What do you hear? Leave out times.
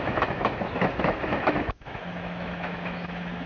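Steam-hauled passenger train passing close by, the locomotive working and the carriage wheels clicking rapidly over the rail joints as the coaches roll past.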